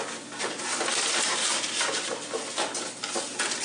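Paper slips rustling and scraping inside a cardboard 12-pack carton as a hand rummages among them to draw one: a string of soft, irregular crinkles, a little louder at first.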